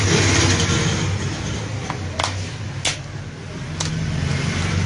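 Plastic casing of a Nokia 210 phone being handled and pried open by hand: rustling at first, then four sharp clicks and snaps, the loudest about three seconds in. A steady low hum runs underneath.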